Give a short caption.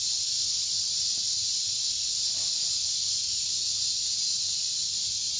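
A steady, high-pitched drone of insects in the forest, unbroken and fairly loud.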